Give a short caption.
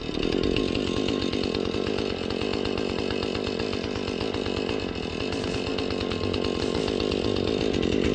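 Husqvarna two-stroke chainsaw cutting up the limbs of a fallen pine tree.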